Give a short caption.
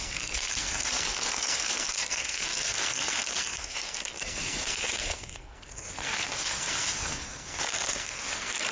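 Continuous crackling, rustling noise from a moving bicycle ride, with a few brief dips in level.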